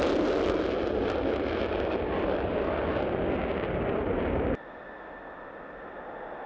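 F-16 fighter jet engine noise as the jet climbs away after takeoff, fading and losing its high hiss as it recedes. The sound cuts off abruptly about four and a half seconds in, leaving a faint steady hiss with a thin high whine.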